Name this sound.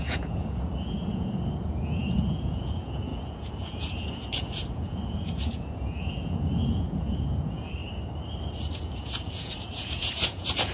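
animal call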